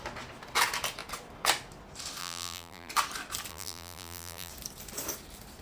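Eating sounds from cups of rice noodles: irregular slurps and chewing, with the light crinkle of a small food packet being opened.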